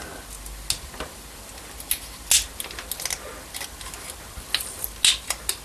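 Plastic shrink-wrap being picked at and torn open on an 18650 lithium cell with a pointed multimeter probe: a scatter of small sharp clicks and crackles, the two loudest about two and four and a half seconds in.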